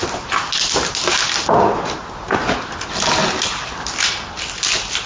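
A log being rolled and shifted by hand into the notches of wooden log bearers: scattered knocks and scuffs of wood on wood, with one louder thump about one and a half seconds in.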